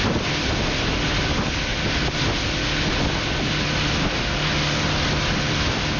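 Outboard motor running steadily at speed as the boat planes across choppy water, with a steady low engine hum under heavy wind noise on the microphone and the rush of water.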